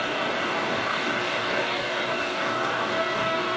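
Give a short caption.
Electric pump of a hydraulic press running steadily, a constant mechanical hum with several steady tones, as the ram drives a urethane pad to press fine silver sheet into an impression die.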